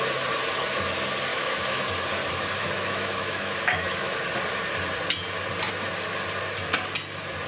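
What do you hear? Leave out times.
Miyeok (wakame seaweed) sizzling steadily as it is stir-fried in a hot stainless steel pot and stirred with a wooden spoon.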